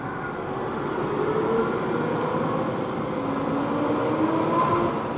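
Tractor engine running under load as it pulls a loaded grain trailer away, its note sliding up and down in pitch.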